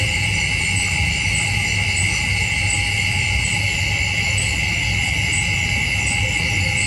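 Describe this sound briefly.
Steady insect chorus: several high buzzing tones held without a break, the highest of them pulsing evenly, over a low rumble.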